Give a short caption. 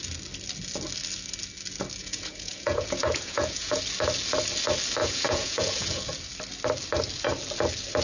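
Sfenj dough deep-frying in hot oil in a nonstick pan, a steady high sizzle.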